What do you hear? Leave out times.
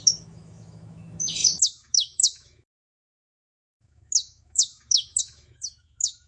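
Saffron finch singing.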